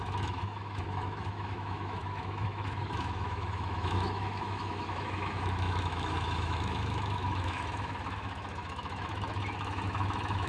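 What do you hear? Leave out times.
Diesel engines of a Massey Ferguson 7250 DI tractor and a JCB backhoe loader running steadily.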